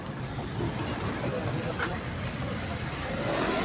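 Steady motor-vehicle rumble, rising a little in loudness near the end.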